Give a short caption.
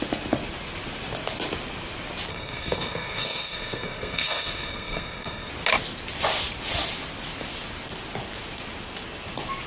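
Toy poodle puppies' paws and claws pattering and tapping on the floor and playpen.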